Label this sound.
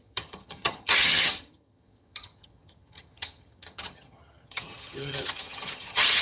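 impact wrench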